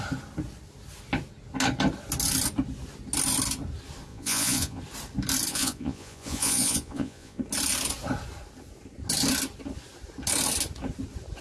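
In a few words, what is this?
ratchet wrench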